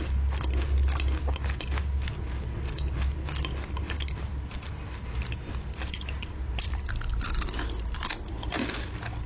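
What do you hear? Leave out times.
Close-miked chewing of crisp, flaky baked meat-topped pastries: steady crunching and crackling.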